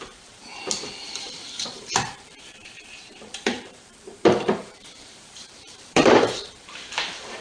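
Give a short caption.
Clicks and knocks of metal and glass as a double-lever hand wine corker is worked on a glass wine bottle, scattered over a quiet background.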